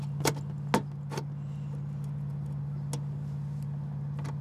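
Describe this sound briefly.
A ratcheting hand tool clicking in short rapid bursts, several times over, above a steady low hum.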